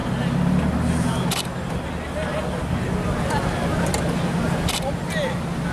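A vehicle engine idling as a steady low hum, with indistinct voices around it and a few sharp clicks, one about one and a half seconds in and two close together near the end.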